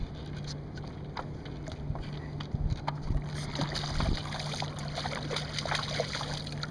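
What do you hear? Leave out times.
Small waves lapping and sloshing against a stand-up paddleboard, with scattered light splashes and knocks, over a steady low hum.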